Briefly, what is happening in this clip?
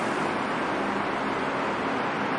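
Steady hiss of city traffic on rain-wet streets, an even wash of noise with no distinct events standing out.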